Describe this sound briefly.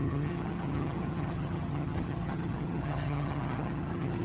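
Car engine and road noise, a steady drone while driving.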